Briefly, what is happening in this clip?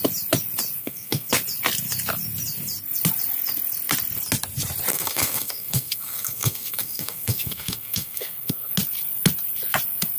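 A blade chopping at the base of bamboo shoots to cut them free.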